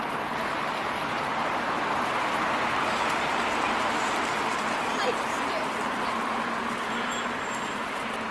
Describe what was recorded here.
Recording of birds flying and squawking, various groups chattering, different vehicles driving by, engines, baby stroller over cobblestone, kids chatting, banners flying in wind attached to a rope, car door slams.